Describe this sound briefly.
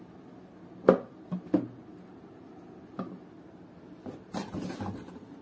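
Cardboard cookware box being handled and turned over by hand: scattered knocks and taps.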